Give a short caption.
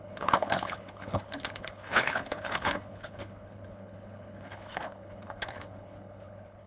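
HTS-225 manual tray sealer humming steadily, its cooling fan running.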